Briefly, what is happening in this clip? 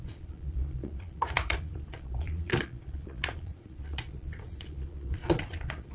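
A person chewing food, with irregular small clicks and scrapes of a plastic fork and spoon against a plastic takeaway container, over a low steady hum.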